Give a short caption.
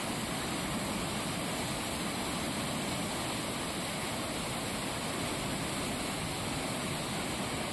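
Loud, steady rush of muddy floodwater churning over rapids: a stream overflowing its banks after heavy rain.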